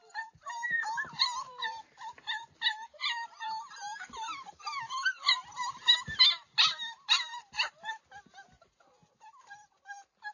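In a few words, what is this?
puppy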